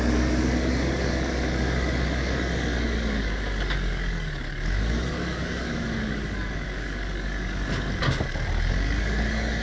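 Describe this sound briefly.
Diesel engine of a New Holland B95 backhoe loader working under changing throttle while it levels dirt with its front bucket.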